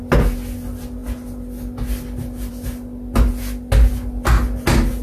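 Dough being worked by hand on a kitchen worktop: a sharp thump about half a second in, then four more in the last two seconds, over a steady low hum.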